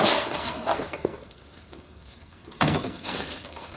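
Rustling and scraping of a fabric storage bag as a plastic hose reel is pulled out of it, in bursts at the start and again near the end. In the quieter gap between, a bird gives two short, high whistles that fall in pitch.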